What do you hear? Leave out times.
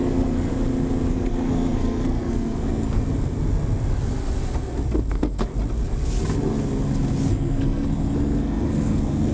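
Suzuki Carry kei truck's small three-cylinder engine heard from inside the cab while driving, its revs rising and falling through the bends.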